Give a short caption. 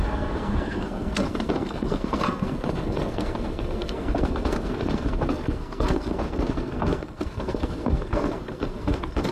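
Mountain bike riding over a rocky, rooty trail.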